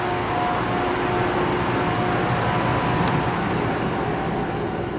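Viet three-head 53-inch wide belt sander running empty, its sanding heads and conveyor making a loud, steady mechanical noise with a faint whine. About four and a half seconds in it starts to wind down and fades away as the machine is shut off with its emergency stop.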